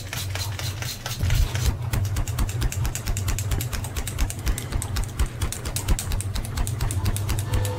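A pump-spray mist bottle of setting spray pumped several times in quick succession, then a folding bamboo hand fan waved fast in front of the face, a rapid run of faint ticks from about two seconds in.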